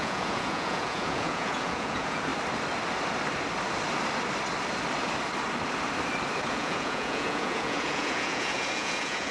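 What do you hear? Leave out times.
Santa Fe freight train of boxcars rolling past close by: a steady, loud rumble and rattle of wheels on rail, with faint high wheel squeals now and then.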